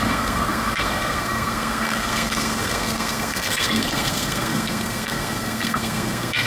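Level-crossing barrier drives starting to raise the booms, a sign the crossing is reopening. A faint steady motor hum runs under scattered clicks, with a cluster of clicks about three and a half seconds in and a sharper click near the end.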